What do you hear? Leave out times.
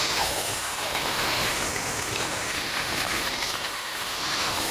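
Raw chicken pieces sizzling loudly as they fry in hot mustard oil in a steel kadai while being stirred.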